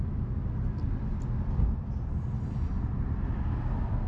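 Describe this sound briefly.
Steady low rumble of background noise, with a few faint clicks.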